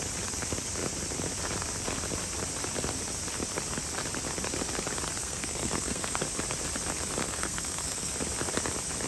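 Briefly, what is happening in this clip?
Steady rain falling, with many small drop hits over an even hiss.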